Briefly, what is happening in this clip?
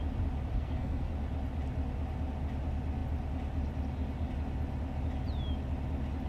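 Vehicle engine idling steadily with a low, even hum. Faint, short, falling bird chirps come now and then, with a couple of small clicks.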